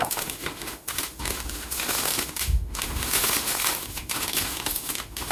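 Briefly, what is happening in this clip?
Clear cellophane sleeve crinkling and rustling in irregular crackles as a large photo print is slid back inside it by hand.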